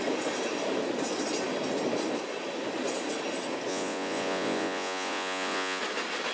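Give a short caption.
Freight train of tank cars rolling past: a steady, loud noise of steel wheels running on the rails, with repeated clicking as the wheels cross rail joints.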